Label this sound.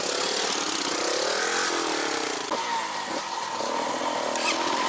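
motorcycle engine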